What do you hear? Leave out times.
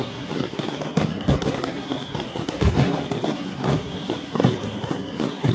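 Mascletà firecrackers going off.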